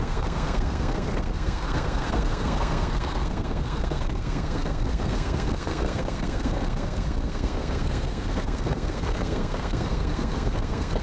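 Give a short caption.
Steady heavy wind rush on the microphone of a camera on a moving motorcycle, with a faint, steady high whine.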